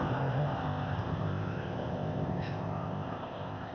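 A motor vehicle engine running, its low hum strongest for about the first second, over steady traffic noise from the road.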